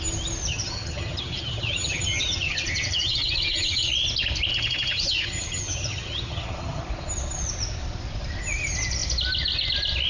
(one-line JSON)
{"title": "Stoumont, Belgium - Birds waking up", "date": "2018-04-21 06:00:00", "description": "During my breakfast. A small stream, and birds waking up. A very excited Common Chaffinch singing and fighting !", "latitude": "50.46", "longitude": "5.88", "altitude": "530", "timezone": "Europe/Brussels"}